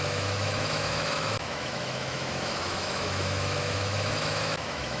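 Ford flatbed tow truck's engine running at low speed, a steady low hum, carrying an SUV on its bed. The sound changes abruptly twice, as at splices between clips.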